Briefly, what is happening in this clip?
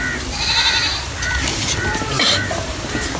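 Goats bleating repeatedly in short wavering calls, with three sharp knocks.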